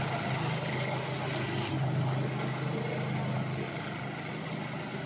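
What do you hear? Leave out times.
HighTex FIBC911-400H computerized pattern sewing machine running, stitching a lifting loop through the big-bag fabric with a steady, loud mechanical drone.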